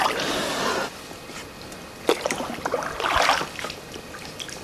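Canoe paddling on calm river water: a swish of water that stops about a second in, then dripping and trickling, with a sharp click about two seconds in and a short splash of another paddle stroke a little later.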